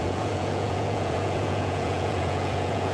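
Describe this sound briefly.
A boat's engine running steadily under way, a constant low drone with the rushing wash of the wake over it.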